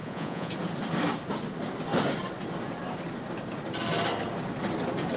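Narrow-gauge electric train rolling slowly at moderate level, its wheels clacking a few times over the points of a passing loop, with a brief high-pitched rattle about three and a half seconds in.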